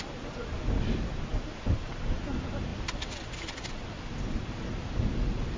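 Knife slicing a cucumber held in the hand, with faint cutting and handling noises and a few light clicks about two and a half to three and a half seconds in, over a low background rumble.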